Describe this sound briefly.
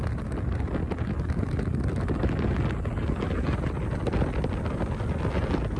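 Motorboat under way on open water: a steady low rumble of engine and hull, with wind buffeting the microphone.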